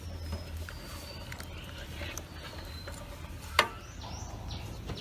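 Outdoor ambience of birds chirping over a steady low hum, with one sharp knock a little before three and a half seconds in.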